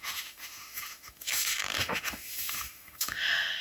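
Paper page of a picture book being turned by hand: a faint paper rustle about halfway through, then a short tap and a soft swish near the end.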